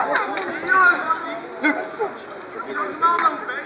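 Voices calling out across an open football pitch, not clear enough to be transcribed, with three sharp knocks, the loudest about three and a half seconds in.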